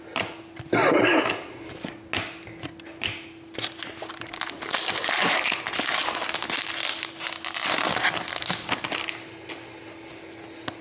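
A foil trading-card pack wrapper crinkling as it is torn open and handled, with a sharp loud crinkle about half a second in and a longer spell of crackling in the middle. Small clicks of cards being handled come in between.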